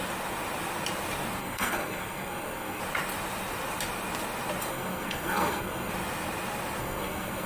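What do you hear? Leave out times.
A steel skimmer spoon clinking and scraping against an aluminium pressure cooker while foam is skimmed off boiling mutton and lentils. There are a few single clicks spread out.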